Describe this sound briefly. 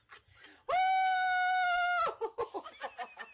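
A man laughing.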